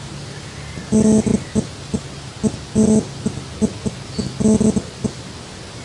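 A faint animal whine, three short calls about a second and a half apart, with soft clicks between them.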